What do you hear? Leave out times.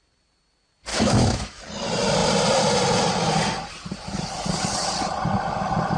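A series of crocodile roars.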